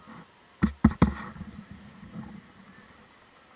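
A few sharp knocks: one small click near the start, then three loud ones close together about a second in, followed by a faint steady hiss.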